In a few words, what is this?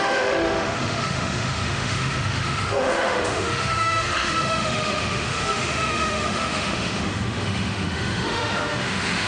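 freight train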